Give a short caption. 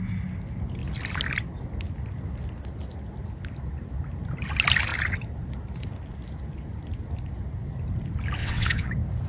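Small waves lapping and sloshing at the edge of a glacial lake.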